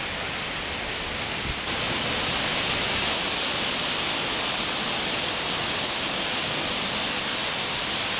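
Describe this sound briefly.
Coopey Falls, a waterfall, rushing steadily as a loud, even hiss of falling water.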